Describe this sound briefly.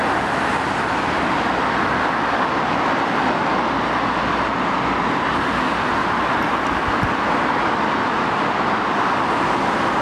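Steady road traffic passing: cars, vans and lorries driving by with continuous tyre and engine noise.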